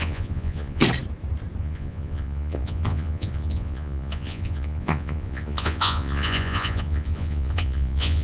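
Small, sparse clicks and taps of tableware over a steady low hum, with a brief hissing rustle about six seconds in.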